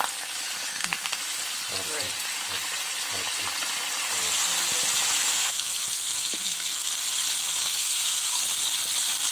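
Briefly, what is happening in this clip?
Chicken pieces deep-frying in hot oil in an aluminium pan, sizzling steadily, with a few clinks of a steel spoon stirring.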